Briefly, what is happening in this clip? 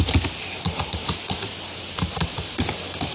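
Typing on a computer keyboard: a run of irregular keystrokes.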